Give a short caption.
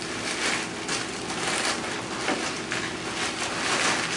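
Plastic zip-top bag being squeezed and crumpled by hand, crushing Ritz crackers inside into crumbs: a dense, irregular crinkling and crackling. A faint steady hum runs underneath.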